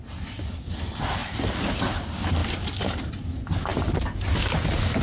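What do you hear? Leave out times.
Handling noises of a hammock being rigged inside a minivan: scattered clicks, knocks and rustles of fabric and hardware at irregular intervals.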